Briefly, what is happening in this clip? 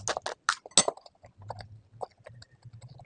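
Close-up eating sounds of spicy Samyang instant noodles.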